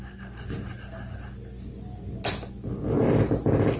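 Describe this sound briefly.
Makeup things being handled: a few sharp clicks and taps, with soft rustling and breaths, over a faint steady low hum.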